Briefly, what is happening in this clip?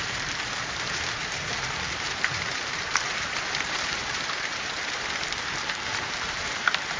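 Hail and rain pelting down on muddy ground and paving: a steady hiss scattered with sharp clicks of individual hailstones striking.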